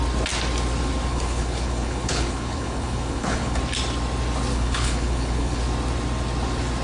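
A frying pan of shredded beef, peppers and marinara cooking on an induction hob: about five sharp pops and clicks at irregular intervals over a steady low hum and a faint high tone.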